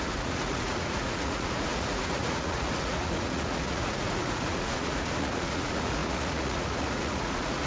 Soundscapes > Urban
A recording of fast flowing water passing through an outlet into a pond.
fast, field, flow, outlet, recording, water